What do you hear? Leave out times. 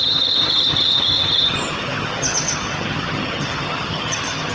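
Male blue-and-white flycatcher singing.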